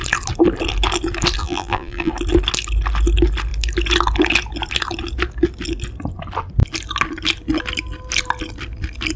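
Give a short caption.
Close-miked wet chewing and mouth sounds: a stream of rapid squishy, smacking clicks from saucy food being chewed.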